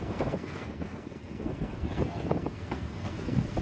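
Running noise of a moving passenger train heard from aboard: a steady rumble with scattered short knocks from the wheels on the rails.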